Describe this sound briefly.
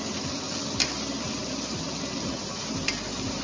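Vegetables and fish sizzling steadily in a frying pan.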